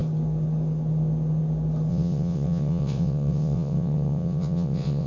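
A steady low hum throughout, with a few faint soft rustles and taps as fabric charm squares are picked up and laid down on a table.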